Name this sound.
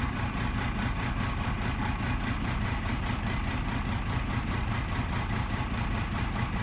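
diesel engine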